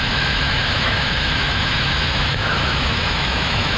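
Steady rushing cabin noise on the flight deck of an Airbus A321neo in flight, with a low rumble underneath and a faint steady high whine.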